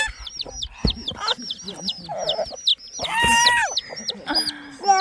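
Baby chicks peeping: a fast, continuous run of short, high chirps that each drop in pitch. A louder, lower call cuts in a little past halfway, and more falling calls come near the end.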